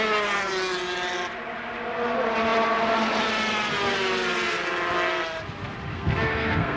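250cc two-stroke Grand Prix racing motorcycle engines at high revs, going past at speed. The pitch falls away, climbs again and falls once more, with a short dip about five and a half seconds in.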